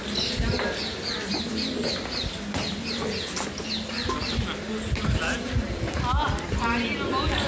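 A bird singing a run of short, quick falling notes, about three or four a second, for a few seconds, with faint distant voices behind.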